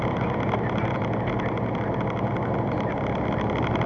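Steady engine and tyre noise inside a truck's cab, driving at about 57 mph on a wet highway.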